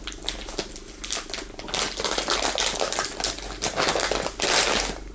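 Thin black plastic mailer bag crinkling and crackling in quick, irregular bursts as hands pull and twist at its firmly glued seal, trying to tear it open by hand. It grows louder about one and a half seconds in.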